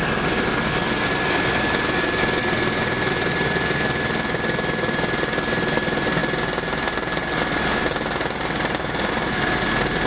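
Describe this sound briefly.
Helicopter in flight, heard from inside the cabin: a steady, loud rotor and engine noise with a thin high whine running through it.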